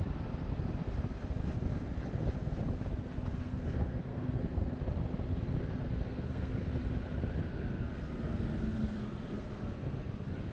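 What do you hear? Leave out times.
Yamaha Tracer 7 motorcycle's parallel-twin engine running under way, its note shifting a little in pitch a few times, under a steady rush of wind noise on the microphone.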